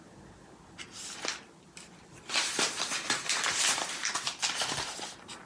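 Kraft-paper coffee bean bags crinkling and rustling as they are handled and set down on a wooden table, in a run of crackles about two and a half seconds in that lasts a few seconds.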